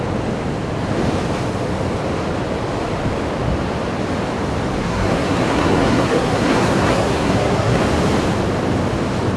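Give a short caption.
Atlantic Ocean surf: waves breaking and washing ashore in a continuous rushing hiss that swells and ebbs.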